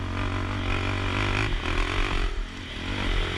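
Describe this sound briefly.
Sport quad (ATV) engine under hard riding. Its pitch climbs and falls back over and over as the throttle is opened and closed.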